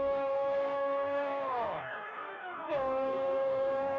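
A radio football commentator's long drawn-out goal cry, "Gooool", sung out on one loud, steady, held note. Just before two seconds in the pitch sags and the cry breaks off for a breath. About three seconds in it resumes on the same note.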